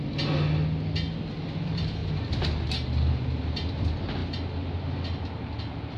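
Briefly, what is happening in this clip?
Cabin noise inside a moving 2017 GMC Arboc low-floor bus: a steady low rumble from the drivetrain and road.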